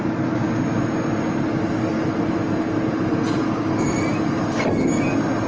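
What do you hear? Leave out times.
ED90 electric rack locomotive standing at the platform with its on-board machinery running, a steady hum with a low droning tone.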